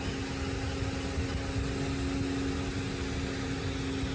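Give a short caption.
Workshop machinery running steadily with a constant hum.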